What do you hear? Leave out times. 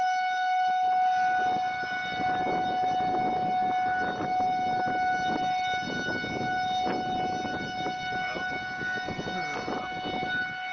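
Outdoor tornado warning siren sounding one long steady tone that swells and fades slowly, with gusty wind noise rumbling underneath.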